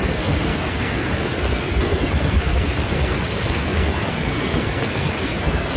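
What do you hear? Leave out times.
Floodwater rushing in a swollen, muddy river: a steady, even rushing noise with an uneven low rumble underneath.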